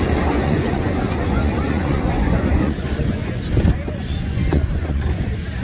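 Indistinct voices of people over a steady low rumble.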